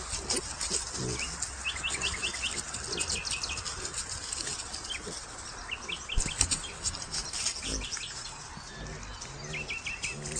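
Small birds calling, short falling chirps in quick runs of three or four, repeated several times, over light crackling of dry leaf litter. A single sharp snap stands out about six seconds in.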